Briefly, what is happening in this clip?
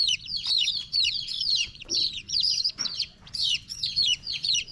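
A group of baby chicks peeping fast and continuously, a dense chorus of short high chirps.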